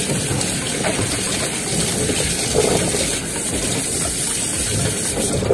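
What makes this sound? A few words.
shower spray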